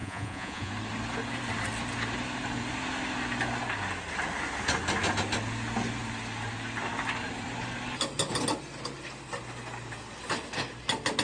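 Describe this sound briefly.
Excavator-mounted hydraulic breaker hammering rock in several bursts of rapid blows. Under it the diesel engines of the excavator and a wheel loader run, their pitch rising and falling as they work.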